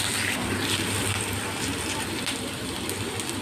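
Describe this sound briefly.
Sliced onions, garlic, ginger and green chillies sizzling in hot oil in a frying pan as the onions fry down: a steady frying hiss with an odd pop.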